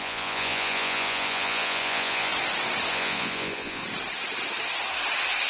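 Heavy rain and strong wind of a storm: a loud, steady rush.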